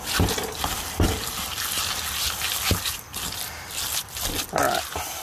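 Wooden spoon stirring a wet mince mixture in a stainless steel bowl: a soft squelching, with four sharp knocks of the spoon against the bowl, the loudest about a second in.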